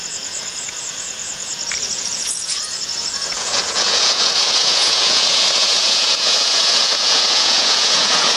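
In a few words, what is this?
firework fountain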